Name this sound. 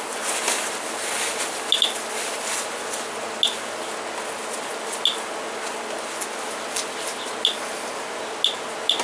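Geiger counter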